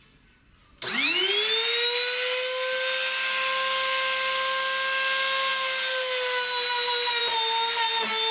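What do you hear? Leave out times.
A few knocks.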